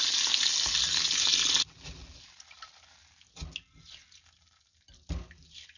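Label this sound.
water tap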